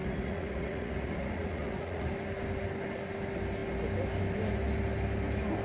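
Mobile crane's engine running steadily under load while it holds and lowers a 30-ton steel barge, with a constant whine over a low rumble that grows louder about four seconds in.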